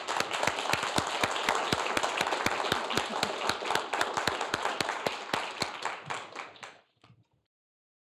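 Audience applauding, many hands clapping at once, dying away near the end.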